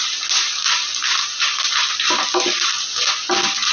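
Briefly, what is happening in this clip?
Edible gum (gond) frying in hot desi ghee in a stainless steel kadai: a steady sizzle full of irregular crackles and pops as the pieces puff up, with a wooden spatula stirring through the pan.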